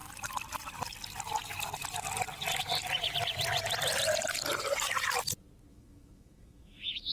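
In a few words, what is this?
hose water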